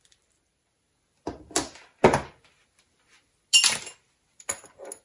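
Hand tools and parts being handled and set down on a wooden worktop: a string of knocks and clatters, the loudest about two seconds in, then a sharper clatter about three and a half seconds in and two lighter knocks near the end.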